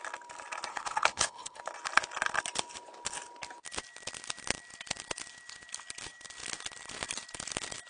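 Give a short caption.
Screwdriver working the terminal screws of an electrical outlet to free the wires: a dense run of quick metallic clicks, scrapes and rattles.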